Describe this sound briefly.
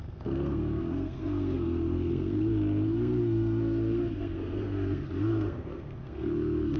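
Dirt bike engine revving hard and close by, its pitch rising and falling with the throttle and dropping off briefly a few times as the rider lets off or shifts.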